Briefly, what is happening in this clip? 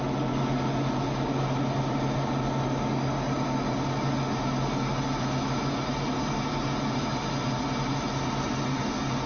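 Steady engine and airflow drone inside the cockpit of an aircraft in flight, with a strong constant low hum and no change in pitch or level.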